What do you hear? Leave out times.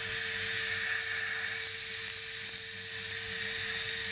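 Sandblasting cabinet running: compressed air and grit hissing from the blast gun as it strips rust from a small steel tiller part, over a steady hum.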